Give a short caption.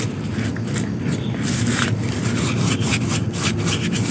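Hands rubbing and scrunching a pile of small cut strips of notebook paper, crinkling them into curly gift filler: a dry, continuous crackling rustle made of many quick crinkles, over a steady low hum.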